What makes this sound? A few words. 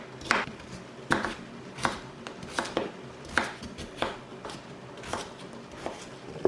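knife chopping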